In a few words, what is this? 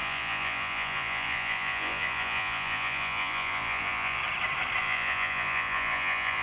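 model train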